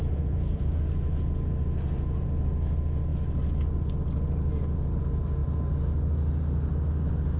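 Moving passenger train heard from inside an air-conditioned carriage: a steady, loud running rumble with a faint steady whine above it.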